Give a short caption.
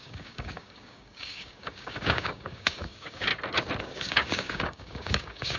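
Irregular rustling and crinkling with light taps and clicks, like paper or objects being handled.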